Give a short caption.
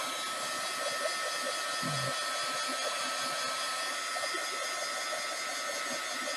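Handheld heat gun running steadily, blowing hot air: an even rushing hiss with a faint high whine.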